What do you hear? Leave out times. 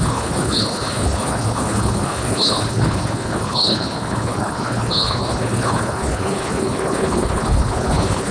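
Crickets trilling steadily at a high pitch.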